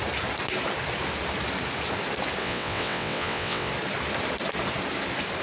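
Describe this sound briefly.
Steady rain hiss with scattered sharp pops and crackles from a wood campfire burning in the rain.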